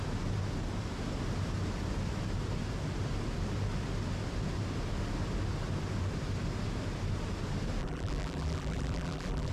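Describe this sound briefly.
Steady rush of a small waterfall pouring into a creek pool.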